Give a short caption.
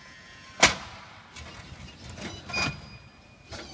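Vending machine's electric product lift and conveyor running in stretches, with a few short beeps and about five sharp knocks and clunks as the mechanism moves and stops.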